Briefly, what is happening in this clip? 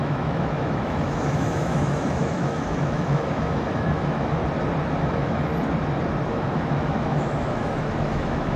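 Electric passenger train running on the rails with a steady rumble.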